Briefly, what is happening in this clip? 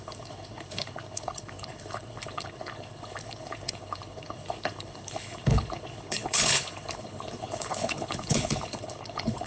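Pot of goat and tomato stew bubbling on the stove.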